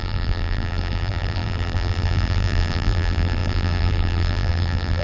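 Low, uneven outdoor rumble, heavy at the bottom end, with no distinct single source standing out.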